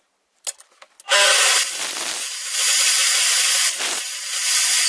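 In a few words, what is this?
drill press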